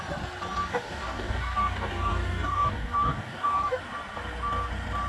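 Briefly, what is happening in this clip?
Moffett M5 truck-mounted forklift running as it manoeuvres with a load.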